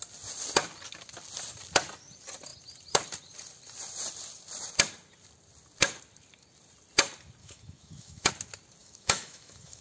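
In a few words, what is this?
machete chopping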